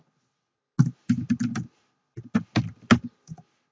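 Typing on a computer keyboard: two quick runs of keystrokes, one starting about a second in and another soon after, roughly a dozen keys in all.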